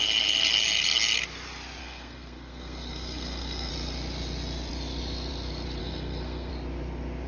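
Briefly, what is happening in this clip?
Electric angle grinder grinding down a weld seam on a steel tank.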